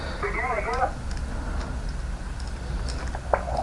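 Small SDR shortwave receiver's speaker hissing with band noise as it is tuned up the 20-metre amateur band. About half a second in, a brief burst of garbled, off-tune voice passes through the hiss. There is a faint click near the end.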